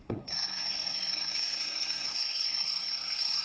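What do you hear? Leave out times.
DeWalt 18-volt cordless drill running unloaded in the air.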